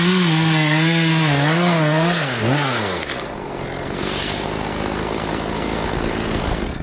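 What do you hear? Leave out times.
Two-stroke chainsaw running in an oak, cutting wood: its engine revs up and falls back several times, with steadier stretches at high revs under load between.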